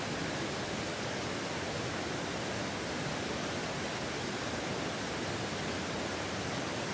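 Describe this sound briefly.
Broad, low waterfall pouring over a long rock ledge into a river, running at somewhat low flow: a steady, even rush of falling water that does not change.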